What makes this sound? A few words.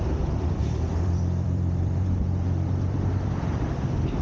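vehicle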